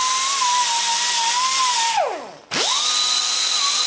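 Chicago Pneumatic CP875 air die grinder with a wire brush wheel running at high speed with a steady high whine, deburring the cut edges of a half nut. About two seconds in it is let off and the whine falls away as it spins down. Half a second later it starts again with a quick rise in pitch and runs steadily.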